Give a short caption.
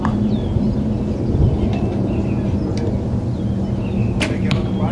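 A recurve bow shot.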